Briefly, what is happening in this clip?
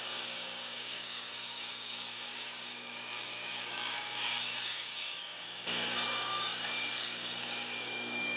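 Table saw running and cutting wood, its standard blade nibbling out the waste between the first dado cuts in pass after pass, since no dado stack is used. The sound is steady.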